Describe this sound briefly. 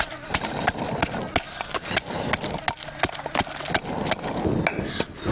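Knife chopping food on a wooden cutting board.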